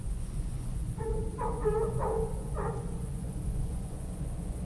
howling dogs while approaching mas-le-pouge - KODAMA walk
Recording made during KODAMA residency, La Pommerie, September 2009
france